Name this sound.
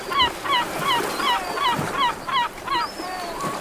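birds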